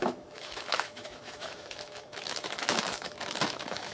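Metallised anti-static bag crinkling as it is handled, in a few separate crackles at first and then more continuously near the end.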